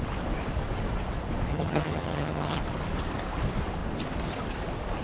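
Steady wind buffeting the microphone over choppy seawater lapping at a kayak's hull, with a few faint light ticks.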